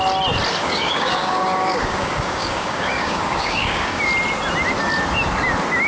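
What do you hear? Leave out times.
Several small birds chirping on and off, faintly, over a steady background hiss.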